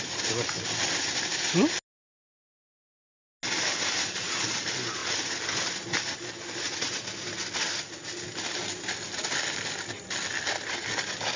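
Aluminium foil crinkling and crackling as it is torn from the roll and crushed and folded tightly around a banana-leaf parcel. The sound cuts out to dead silence for about a second and a half, a little after one and a half seconds in.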